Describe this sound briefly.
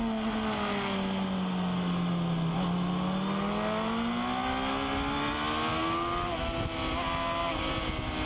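Suzuki GSX-R 1000 K8's inline-four engine at full racing pace on track, over wind noise.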